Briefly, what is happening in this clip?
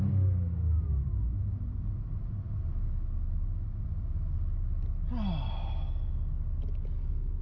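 A 2004 Chevrolet S10 Blazer Xtreme's 4.3-litre V6, heard from inside the cab, pulling away from a stop.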